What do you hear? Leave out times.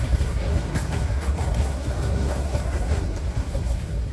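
Empty potash covered hopper cars of a freight train rolling by, steel wheels clicking over rail joints above a heavy low rumble.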